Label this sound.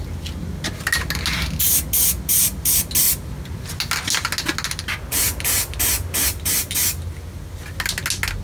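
spray can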